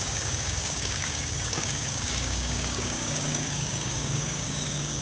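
Drained tank water gushing steadily from a pipe and splashing into a puddle on the ground.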